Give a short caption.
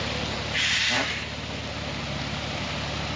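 Old Ford water truck's engine running steadily while its rear sprayer pours water onto the gravel road in a steady rushing splash.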